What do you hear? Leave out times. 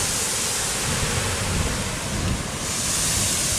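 Steady rushing noise of surf and steam where a lava stream pours into the sea, with wind buffeting the microphone. The high hiss swells up and dies back several times over a low rumble.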